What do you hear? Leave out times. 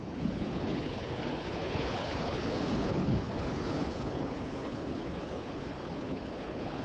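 Surf surging and breaking against a rocky shore, with wind on the microphone.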